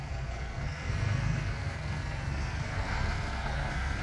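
Isuzu minibus's diesel engine running as the bus drives past close by, growing louder about a second in.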